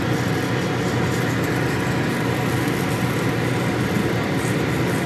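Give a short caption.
Steady mechanical hum and hiss of background machinery, unchanging in level throughout.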